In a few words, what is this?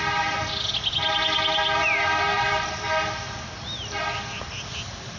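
train horn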